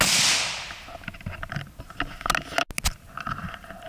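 A single shot from a .17 HM2 rimfire rifle: a sharp crack with a short echo that dies away over about half a second. Handling rustle follows, with several sharp clicks about two and a half to three seconds in.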